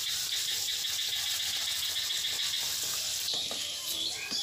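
Nimki deep-frying slowly in a karai of oil over a low flame, a faint steady sizzle. Over it runs an even train of short high chirps or clicks, about six or seven a second, that fades after about three seconds.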